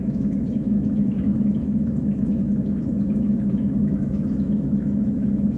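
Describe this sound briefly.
Water running and trickling steadily through a stacked, compartmented acrylic fish-tank system, over a constant low hum.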